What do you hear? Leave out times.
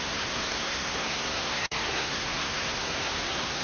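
Steady loud static hiss filling the audio track, with no commentary or crowd.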